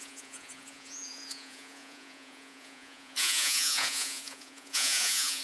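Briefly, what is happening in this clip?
Greenworks 40V cordless electric pole saw running its 8-inch chain through a queen palm frond in four bursts.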